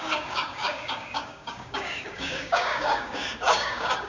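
A congregation laughing, with two louder bursts of laughter in the second half.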